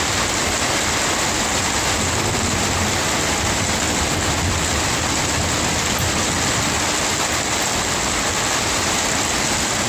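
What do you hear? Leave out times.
Steady rain falling.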